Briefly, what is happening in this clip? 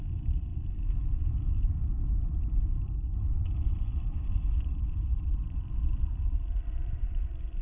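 Loud, uneven low rumble picked up by the onboard camera of a high-altitude balloon payload, swelling and easing throughout.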